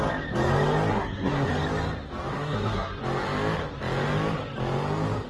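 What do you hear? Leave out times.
A car doing donuts, engine revving hard and tires squealing.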